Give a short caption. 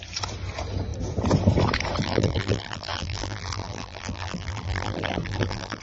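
French bulldog in labor lapping liquid from a plastic container held to her mouth: irregular, wet mouth sounds.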